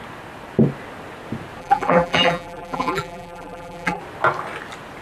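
A handful of separate clinks and knocks of kitchenware on a table: a stainless-steel pot, a metal spoon and a glass jar being moved and set down. The loudest clink comes about two seconds in, with a short ringing.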